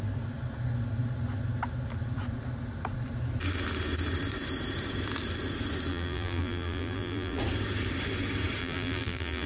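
Portobello mushroom cap sizzling as it fries in a cast-iron skillet on a camp stove; the sizzle starts abruptly about three and a half seconds in. Before it, only a low hum with a couple of faint clicks.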